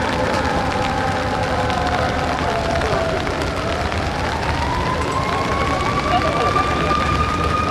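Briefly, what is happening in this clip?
A siren wailing slowly: its pitch rises.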